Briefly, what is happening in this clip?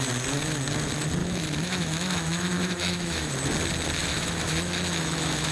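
F330 quadcopter's brushless motors and propellers whining up close on the onboard camera.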